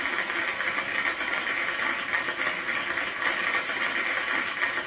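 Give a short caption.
Studio audience applauding steadily, a dense even clapping that holds without a break.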